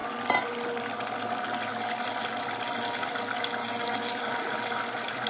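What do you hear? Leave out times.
Tamarind potato curry boiling in an open pot, a steady bubbling sizzle.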